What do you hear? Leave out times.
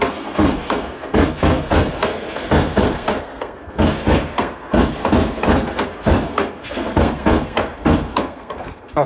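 Automatic gunfire at close range.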